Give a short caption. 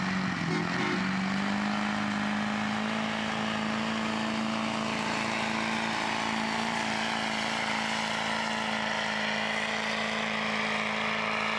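Pro street diesel pickup truck pulling a weight sled at full throttle.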